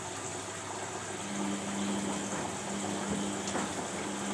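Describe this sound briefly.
Samsung WF80F5E0W4W front-loading washing machine in its wash phase.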